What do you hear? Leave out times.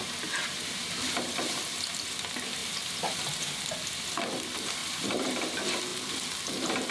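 Sliced spring onions sizzling steadily in hot oil in a non-stick wok.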